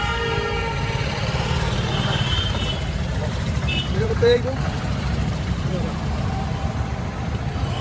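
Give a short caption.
Busy street traffic with a steady low rumble.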